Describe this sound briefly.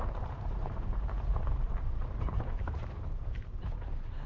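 Car tyres rolling over a gravel dirt road: a steady low rumble with frequent small ticks of stones crunching and pinging under the wheels.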